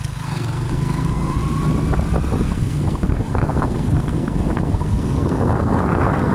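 A 100cc motorcycle engine revving as the bike pulls away, then running steadily under way. Wind noise on the microphone builds toward the end.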